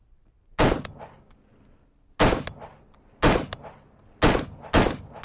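Stag Arms 3-Gun AR-15 rifle with a muzzle brake firing six single .223 shots. The first shots are a second or more apart; the last three come about half a second apart.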